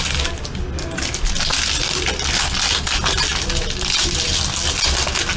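Trading-card pack wrappers crinkling and tearing as packs are opened by hand, a run of irregular crackles.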